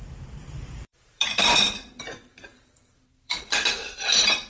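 Clinking of cutlery against crockery: two ringing strikes about one and a half seconds in, then a quick run of three or four more near the end.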